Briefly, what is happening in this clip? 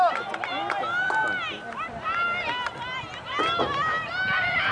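Several high-pitched voices shouting and calling out over one another on a soccer field, short calls rather than talk, with a few sharp taps in between.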